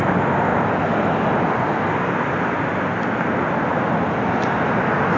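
A car's steady engine and road noise, an even rumble without distinct events.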